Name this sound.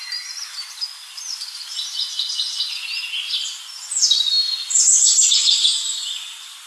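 bird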